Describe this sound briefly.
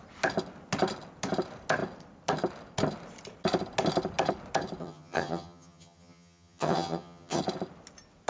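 A knife chopping on a wooden cutting board.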